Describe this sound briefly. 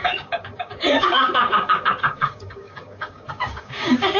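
Laughter in three bursts of quick, pulsing ha-ha sounds.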